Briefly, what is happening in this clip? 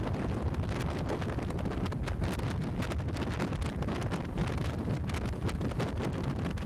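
Wind rushing over the microphone of a camera on a moving Yamaha motorcycle, with engine and road noise underneath.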